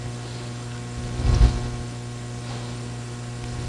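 Steady electrical mains hum from old lecture-recording equipment, with a brief low thump about one and a half seconds in.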